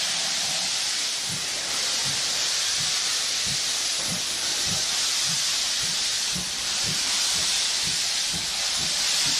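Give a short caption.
Steam locomotive hissing steadily.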